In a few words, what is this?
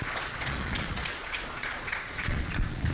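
applause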